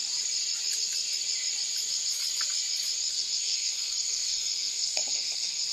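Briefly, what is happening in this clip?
A steady, high-pitched chorus of insects.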